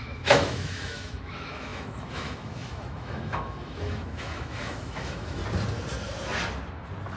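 A sharp bang about half a second in, then scattered lighter knocks and clatter over a low steady hum.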